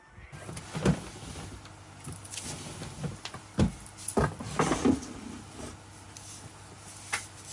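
Plastic storage drawers being pulled open and pushed shut, with a series of sharp knocks and clatters, the loudest about half a second in and again between three and a half and five seconds in. A low steady hum runs underneath.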